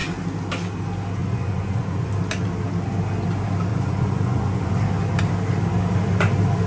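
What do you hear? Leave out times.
Steady low hum of the kitchen's wok stove, with scattered sharp clinks of a metal spatula and ladle against the wok and dishes, about seven in all.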